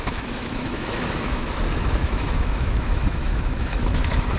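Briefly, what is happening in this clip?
Mountain bike descending a loose, sandy gravel trail: tyres crunching over gravel and the bike rattling in many short clicks over a steady low rushing rumble.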